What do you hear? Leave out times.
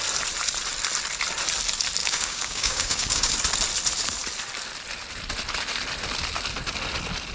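Mountain bike riding fast down a wet, muddy trail: tyres running through mud and the bike rattling over rough ground, with wind rumbling on the microphone.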